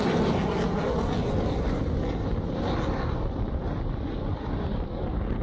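F-7 fighter jet flying low past and away, its jet engine noise fading slowly as the high hiss dulls with distance.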